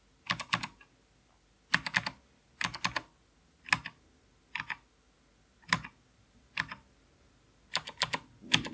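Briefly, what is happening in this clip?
Typing on an Ortek MCK-84 vintage keyboard with clicky SKCM Blue Alps switches, each keystroke a sharp click.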